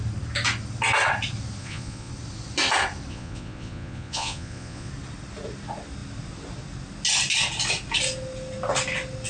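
Metal parts and a stainless steel bowl clinking and scraping as they are handled, in short separate bursts, with a denser run of clatter about six and a half seconds in.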